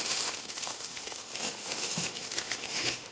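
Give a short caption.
Packets of frozen food crinkling and rustling as they are handled and taken out of a fridge.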